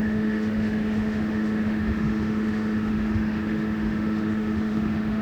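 Steady city-street ambience: a constant low droning hum holding one pitch with fainter higher tones above it, over a low rumble of slow traffic.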